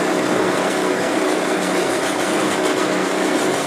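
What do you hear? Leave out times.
Diesel Kawasaki Mule side-by-side and the small gasoline engine driving its rear sprayer's pump, both running steadily as the vehicle drives slowly across a field.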